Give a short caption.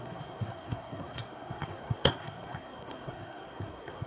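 Wire potato masher pressing cooked potato in a stainless steel bowl.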